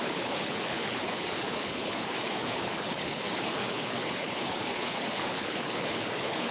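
Steady rush of a fast mountain river running bank full with glacier meltwater, an even hiss with no breaks.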